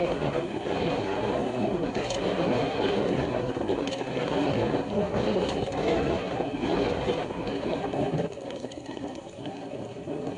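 Mountain bike riding fast down a loose stone and gravel trail: a rough, rushing noise of tyres crunching over stones with small rattles from the bike, easing off near the end.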